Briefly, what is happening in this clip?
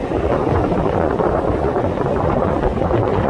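Wind buffeting a smartphone microphone aboard a moving double-decker heritage tram, over the tram's steady running noise.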